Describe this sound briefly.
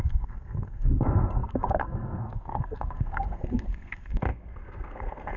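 Muffled underwater gurgling and sloshing picked up by a submerged camera, with scattered sharp clicks and knocks.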